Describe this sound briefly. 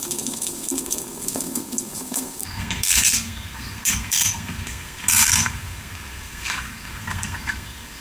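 Scattered metallic clicks and clinks of hand tools and parts on a Mercedes-Benz OM 615 diesel cylinder head under assembly.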